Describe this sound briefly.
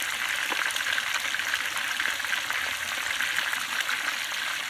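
Chicken pieces deep-frying in hot oil in a disco, a wide plow-disc pan: a steady sizzle dense with fine crackling pops.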